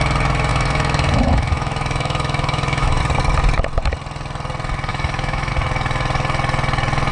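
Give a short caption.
A small wooden boat's engine running steadily under way, with a few brief knocks along the way.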